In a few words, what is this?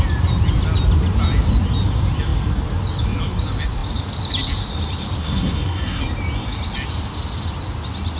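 birds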